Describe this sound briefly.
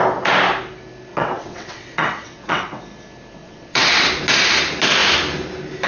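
Claw hammer striking a wooden block set on top of a heated aluminium toothed pulley, driving it down onto a chilled coupler as an interference (shrink) fit. About twenty sharp knocks come in several bursts, each with a brief ring.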